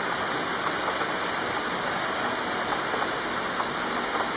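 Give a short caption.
Steady rainfall.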